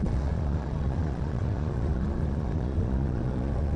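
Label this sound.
boat engine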